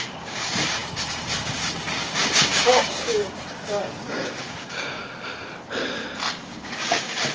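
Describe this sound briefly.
Trampoline in use: irregular thumps and rustles of feet on the mat, springs and safety net.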